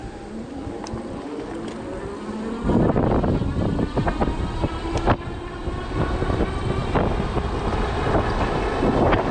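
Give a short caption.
Wind rumbling on the microphone during an e-bike ride, with a motor vehicle passing.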